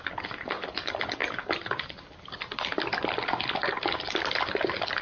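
A freeze-dried smoothie pouch with water and banana smoothie powder inside being shaken by hand to mix it: liquid sloshing and the pouch crinkling in quick irregular ticks, with a short lull about two seconds in.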